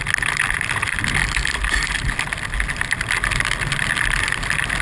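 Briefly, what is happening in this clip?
Steady scraping hiss of edges sliding and carving down groomed snow on a downhill run. It swells and fades with the turns and has small clicks and chatter scattered through it.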